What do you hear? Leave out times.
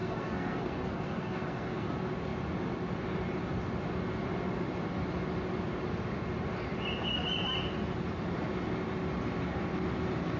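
Diesel railcar train approaching along the platform.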